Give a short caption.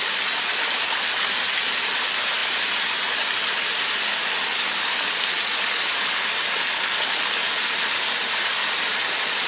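Waterfall: a steady rush of falling water that holds even throughout.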